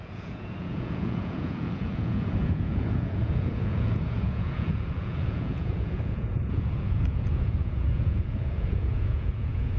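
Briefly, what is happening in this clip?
Embraer E175's two GE CF34-8E turbofan engines spooling up to takeoff thrust.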